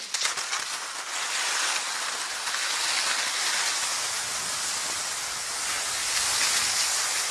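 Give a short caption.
Skis gliding fast over crusted spring snow behind a pulling dog, a steady scraping hiss.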